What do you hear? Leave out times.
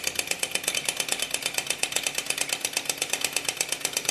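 Scattered handling clicks and knocks while the spirit lamp is set under the cylinder.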